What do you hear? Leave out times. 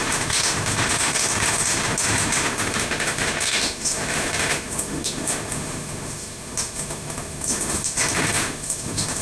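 Thin stream of water running from a bathtub tap into the tub, with a steady trickle and small irregular splashes and drips.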